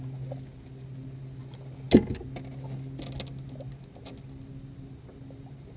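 Steady low hum from the bass boat, with one loud, sharp knock against the boat about two seconds in, followed by a few light clicks and rattles.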